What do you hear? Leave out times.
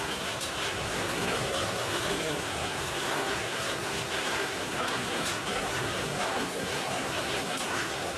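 Hail falling steadily: a dense hiss with frequent sharp ticks as hailstones strike bricks, ground and tarpaulin.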